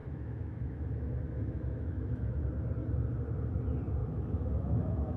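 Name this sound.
ambience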